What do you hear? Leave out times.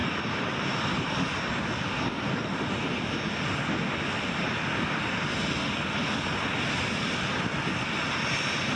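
Boeing 737 Classic's CFM56-3 turbofan engines running steadily at taxi power: a constant jet whine with a high-pitched fan tone over a broad rush.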